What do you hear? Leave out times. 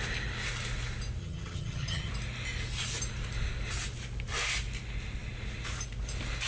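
Steady low hum of a store interior, with scattered rustles and light knocks from a handheld camera moving along the shelves.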